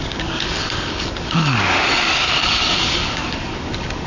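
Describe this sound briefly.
Small scattered clicks and taps of a screwdriver and metal parts while screws are backed out to separate an RC buggy's chassis plate from its gearbox.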